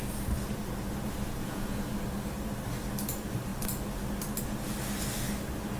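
Steady low mechanical hum, with a few faint clicks from about three seconds in, then louder keystrokes on a GK61 mechanical keyboard near the end as typing begins.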